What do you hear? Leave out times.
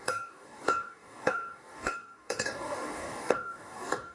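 Hand forging.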